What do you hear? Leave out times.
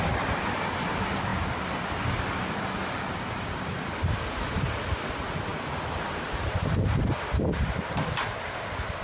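Steady outdoor background noise, a wash without a clear pitch.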